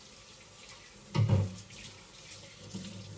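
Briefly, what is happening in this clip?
Kitchen faucet running into a sink, with knocks and clatter of utensils being handled under the water.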